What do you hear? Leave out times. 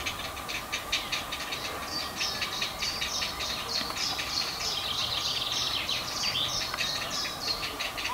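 Heron chicks begging in the nest: a rapid, rhythmic ticking chatter that runs on steadily.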